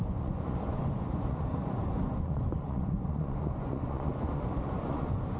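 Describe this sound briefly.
Steady low rumble of wind and road noise from a moving car, with wind buffeting the microphone.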